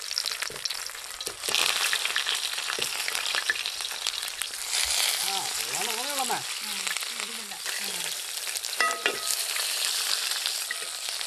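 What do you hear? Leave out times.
Banana-leaf parcels sizzling in hot coconut oil in an uruli, with a spatula scraping and clicking against the pan as the parcels are turned over.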